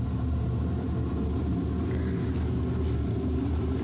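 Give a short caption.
An engine running steadily with a low rumble.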